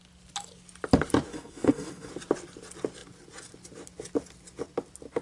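Green glue slime being stirred and squished in a bowl just after contact solution is added, as it starts to firm up: a quick, irregular run of sticky squelches and clicks that starts about a second in.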